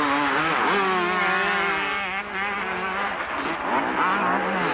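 Several two-stroke motocross bikes racing together, their engines revving up and down so that the pitches rise, fall and overlap.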